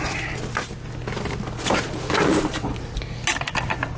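Fabric rustling and light clicks from a detachable bat-bag flap being handled and set down: a sharp click under a second in, short rustles in the middle, and a quick run of small taps near the end.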